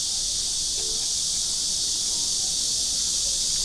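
A chorus of cicadas buzzing in a steady, unbroken high-pitched drone.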